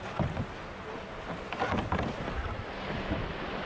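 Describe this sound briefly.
A sea kayak being paddled on calm sea: paddle blades dipping and splashing, water lapping and wind rushing over the microphone.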